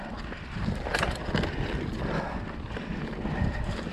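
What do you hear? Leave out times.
Mountain bike riding fast down a dirt forest trail: tyres rolling over dirt and leaves, with frequent knocks and rattles of the bike over bumps, and wind rushing on the microphone.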